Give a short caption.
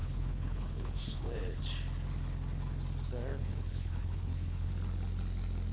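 The 1969 Chevrolet C10 pickup's engine starts and runs at a steady idle, heard from inside the cab.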